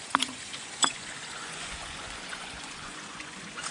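Shallow creek water trickling steadily, with two sharp knocks in the first second or so.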